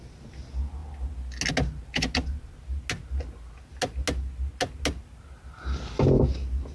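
Sharp plastic clicks from a car's steering-column wiper/washer stalk switch being worked by hand, about eight clicks spread over a few seconds. A louder, duller knock of handling comes near the end.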